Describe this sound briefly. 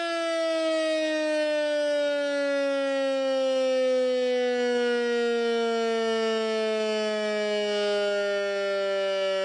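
Electromechanical rotary civil-defence siren with a mushroom hood, winding down after its run.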